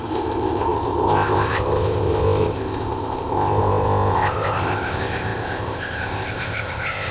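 Gas-powered earth auger's small engine running under load as the bit bores a post hole into soil, its pitch shifting up and down a few times as the load changes.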